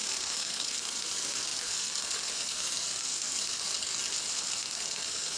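MIG welding arc on aluminium from a Tweco spool gun on a Thermal Arc Fabricator 181i. The arc crackles and hisses steadily while a continuous bead is laid, throwing spatter.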